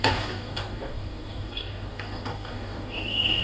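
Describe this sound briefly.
Steel ladle stirring thin coconut-milk curry gravy in a non-stick kadai, with a few light clicks and scrapes of the ladle against the pan.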